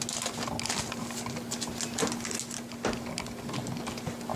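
A Yu-Gi-Oh Magic Ruler foil booster pack and its trading cards being handled: scattered light clicks and rustles, over a faint steady hum.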